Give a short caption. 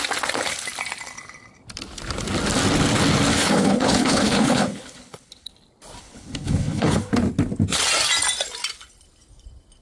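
Glass bottles shattering one after another.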